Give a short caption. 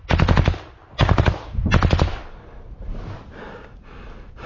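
Automatic gunfire at close range.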